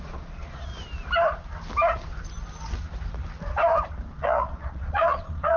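Beagle giving tongue: a broken run of six short, high yelps, two early on and four quick ones after a pause, the voice of a scent hound working a rabbit's trail.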